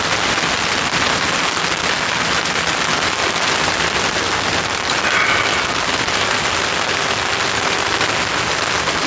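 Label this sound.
rain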